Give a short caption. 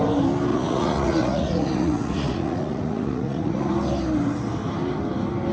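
A field of 410 sprint cars racing, their 410 cubic-inch V8 engines running hard together, with several engine notes rising and falling as the cars go around the track.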